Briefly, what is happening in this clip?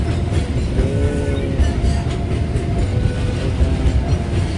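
Freight train of covered flat wagons rolling past close by: a loud, steady rumble and clatter of wheels on the rails, with brief thin squeals coming and going.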